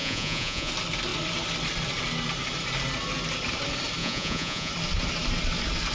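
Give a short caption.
Well water gushing from a hose into a plastic drum as it fills, a steady splashing rush.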